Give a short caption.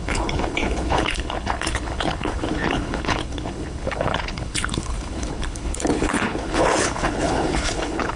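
Close-miked eating: a person biting and chewing food, a run of many irregular sharp clicks and smacks.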